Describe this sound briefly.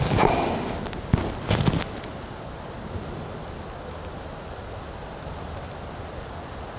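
Athens Vista 33 compound bow being drawn.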